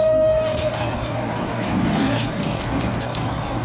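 A truck running in the background: a steady low rumble with a steady whine that fades out about one and a half seconds in. Small sharp clicks come from a spray paint can being handled and its cap worked open.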